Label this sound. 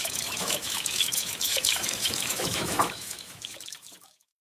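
water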